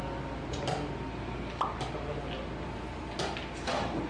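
Wooden chess pieces clacking on the board and chess clock buttons being pressed during fast blitz play: a handful of sharp, irregular clicks over a steady hall murmur.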